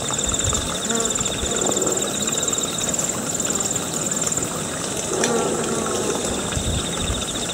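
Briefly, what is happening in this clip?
Feral boar munching and rooting as it forages, in short repeated bouts, with steady pulsing insect trills and trickling water behind.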